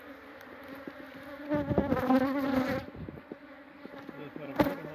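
Honeybees from an opened, disturbed hive buzzing in a steady hum. The buzz swells louder and wavers in pitch for about a second around two seconds in. A single sharp knock sounds near the end.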